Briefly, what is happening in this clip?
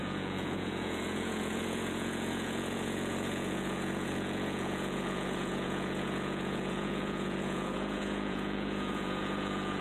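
A grapple truck's diesel engine running steadily close by, beside its exhaust stack, while the truck's grapple crane works.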